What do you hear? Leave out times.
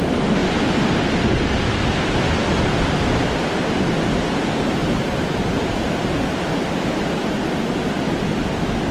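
Steady rush of wind on the microphone mixed with rushing water, with no distinct engine note or knocks standing out.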